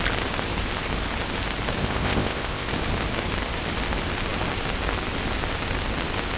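Steady hiss with a few faint crackles: the background noise of an old film soundtrack.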